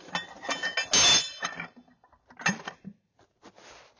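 Steel parts clinking and knocking as the heavy steel clapper hanger assembly is worked into place in a large-bore check valve body. The loudest clank comes about a second in, followed by a few lighter clicks.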